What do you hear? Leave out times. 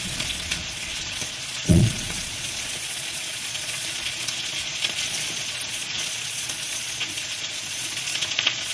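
Groceries being put away: a string of short, dull knocks and thuds as packs of plastic water bottles and carrier bags are set down and stowed in a kitchen cupboard and its door is shut. All of it sits over a steady hiss.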